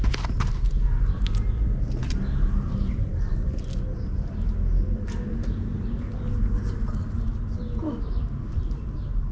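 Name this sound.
puppy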